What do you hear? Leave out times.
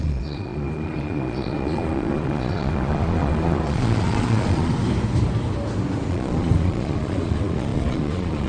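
Roadside street ambience.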